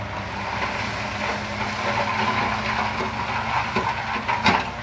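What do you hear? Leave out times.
Heavy earthmoving machine's diesel engine running steadily, with two spells of metallic clanking and rattling.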